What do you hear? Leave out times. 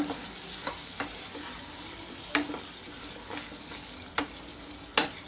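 Spiced masala sizzling in oil in a non-stick pan as chunks of potato are stirred through it with a wooden spatula. The spatula knocks and scrapes against the pan in irregular sharp taps.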